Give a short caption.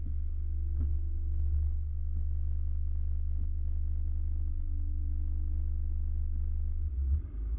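Toyota Hilux Vigo pickup driving over soft sand dunes.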